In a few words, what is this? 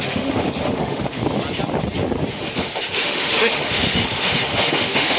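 train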